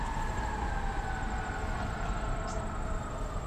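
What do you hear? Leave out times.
A siren holding one long tone that slowly falls in pitch, over a low rumble of city traffic.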